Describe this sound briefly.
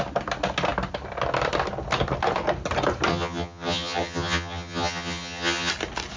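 Big Shot die-cutting machine being hand-cranked, pressing the cutting plates and a metal circle framelit die through its rollers to cut through two layers of cardstock at once. It gives an irregular run of small clicks and creaks.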